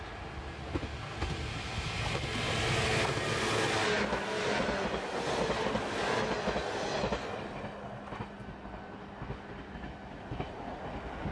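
JR 107 series electric local train running past, its wheels clattering over the rail joints. It grows louder, is loudest for a few seconds about three and a half to seven and a half seconds in, then fades away into a low hum.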